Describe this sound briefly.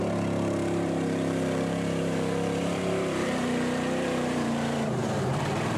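Engines of lifted Chevy mud trucks running and revving as they drive through the river.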